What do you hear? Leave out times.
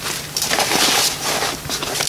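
Nylon fabric of a Vanquest Trident 20 backpack rustling and scraping in short irregular handling noises as its front pocket is folded up and pressed closed by hand.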